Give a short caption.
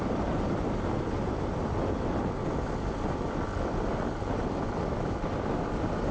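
Motorcycle riding at speed: wind buffeting the microphone over the engine.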